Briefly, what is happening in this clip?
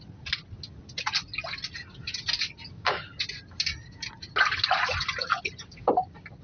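Water dripping and splashing at the waterline, with irregular sharp clicks and crackles of shells as shellfish are worked loose by hand from a crusted post.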